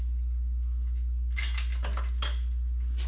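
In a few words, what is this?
metal tools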